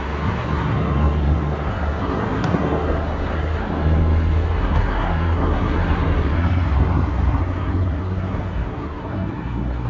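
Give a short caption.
City traffic heard from a moving bicycle, with wind rumbling on the microphone.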